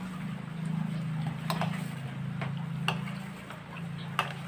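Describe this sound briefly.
Two spoons stirring and folding buko salad of gelatin cubes and shredded young coconut in a stainless steel bowl.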